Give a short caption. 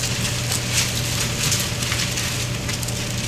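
Bible pages being leafed through close to a lectern microphone.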